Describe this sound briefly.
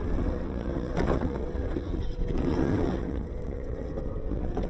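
1/10-scale RocHobby Mashigan RC crawler's electric motor and drivetrain whining steadily as it crawls over loose rocks, with tyres grinding on stone and a few sharp knocks.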